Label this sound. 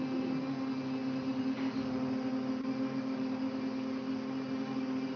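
humming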